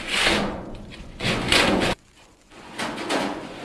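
Sheet-metal S-cleat sliding along the edge of a rectangular duct section: three scraping sweeps of metal on metal, the second cut off abruptly about two seconds in.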